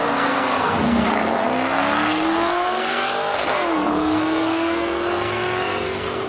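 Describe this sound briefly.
A bolt-on Chevrolet Camaro and a Dodge Charger with the 392 Hemi V8 launching together in a street race and accelerating hard.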